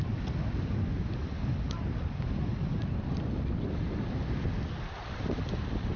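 Wind buffeting the microphone in a heavy, churning low rumble, over the wash of sea waves breaking on the shore.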